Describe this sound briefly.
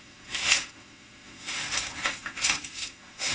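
Clam shells and crab pieces clinking and scraping against each other and a non-stick frying pan as they are moved around. The light clicks come irregularly.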